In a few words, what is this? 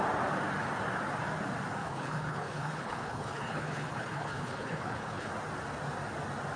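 traffic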